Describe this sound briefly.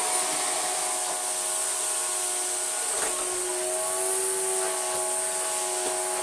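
Electrolux Slimline 185 vacuum cleaner motor running steadily with a whine, with a few sharp clicks.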